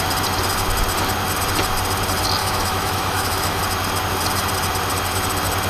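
Steady background hiss with a low electrical hum, the noise floor of a desk recording setup, with a few faint clicks.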